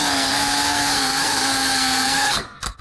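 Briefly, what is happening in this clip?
FPV quadcopter's electric motors and propellers buzzing loudly, recorded on the drone's own camera, the pitch wavering with the throttle.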